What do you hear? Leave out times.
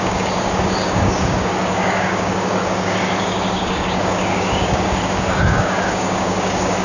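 Looped nature ambience: scattered bird calls and chirps over a steady hiss and a low steady hum.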